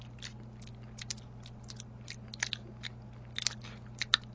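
A person chewing and crunching candy: irregular, crisp crunches over a steady low hum.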